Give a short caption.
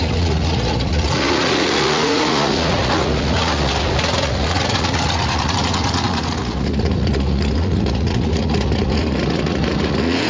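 Mega truck engines revving.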